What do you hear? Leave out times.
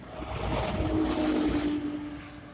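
A box truck passing close by and driving on ahead.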